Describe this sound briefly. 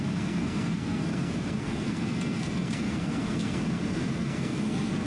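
Steady low cabin rumble of a Boeing 777-200 taxiing, heard from inside the passenger cabin: engine and airframe noise at taxi power.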